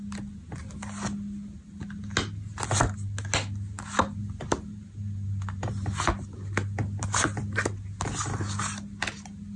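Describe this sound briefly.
A deck of cards being shuffled by hand: a long run of irregular soft slaps and rustles, with a low steady hum underneath.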